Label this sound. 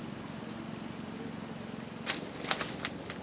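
insects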